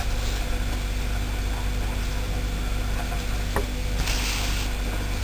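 A steady low mechanical hum, with a brief faint rustle about four seconds in.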